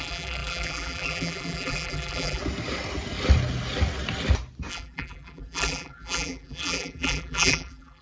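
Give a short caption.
Hand-cranked meat grinder being turned, grinding ice cream cones and forcing them out through the plate.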